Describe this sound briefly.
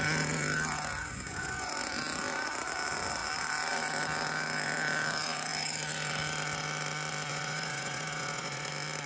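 Small nitro RC car engine running at high revs.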